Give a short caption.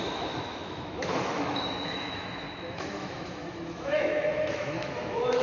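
Badminton rackets striking a shuttlecock in a doubles rally.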